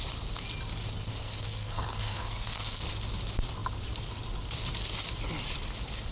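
Leaves and twigs rustling and crackling against a drone lodged in a bush, with scattered light clicks and one sharp click a little past halfway.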